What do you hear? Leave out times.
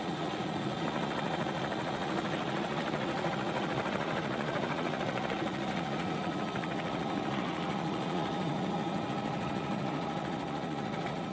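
Helicopter heard from on board: a steady drone with a few unchanging tones, the pitch holding level throughout.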